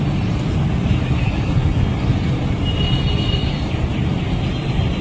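Steady low background rumble with no clear single source, and a faint high tone briefly about three seconds in.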